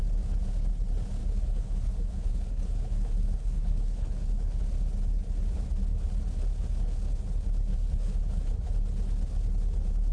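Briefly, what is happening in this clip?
Piston engine and propeller of a high-wing light aircraft idling on the ground: a steady, low rumble.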